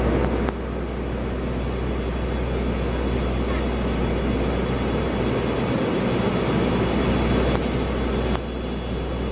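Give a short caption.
Steady low drone of an ATR 72-200's twin Pratt & Whitney PW124B turboprop engines and propellers, heard inside the passenger cabin in flight.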